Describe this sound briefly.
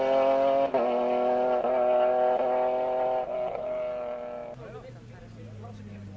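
Rally car's engine approaching.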